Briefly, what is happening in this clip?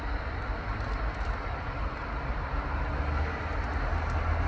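Road traffic rumbling.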